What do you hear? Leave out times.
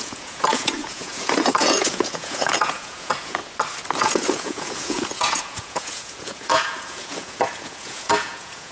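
Rustling of gear being handled in a canvas bag as a coil of cord is pulled out.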